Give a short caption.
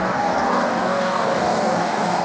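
Cars being driven hard on a race circuit: engines pulling under acceleration with the pitch climbing and stepping down at gearchanges, the sound changing abruptly a couple of times as one passing car gives way to the next.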